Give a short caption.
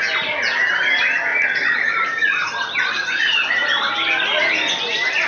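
Several caged white-rumped shamas singing at once: a dense, unbroken tangle of loud whistles, warbles and harsh chattering calls overlapping one another.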